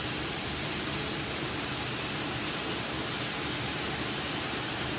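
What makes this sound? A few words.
lathe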